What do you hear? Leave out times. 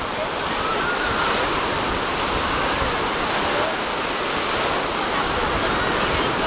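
Black Sea surf: small waves breaking and washing up the shore in a steady, swelling rush, with wind buffeting the microphone.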